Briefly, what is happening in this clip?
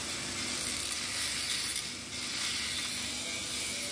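Angle grinder grinding a pipe weld, cleaning the weld path of a MAG-welded pipe joint. The grinding is continuous.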